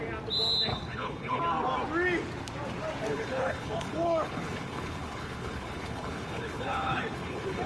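A short, high referee's whistle blast about half a second in, amid scattered shouts from players and spectators and the splashing of swimmers in the pool.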